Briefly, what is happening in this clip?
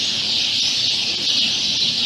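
A large flock of birds calling together in trees: a dense, steady chorus of many overlapping high chirps and chatters.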